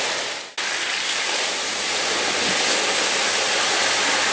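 Steady rushing noise, like water or wind, with an engine faintly running underneath; the sound drops out for an instant about a second in, then carries on.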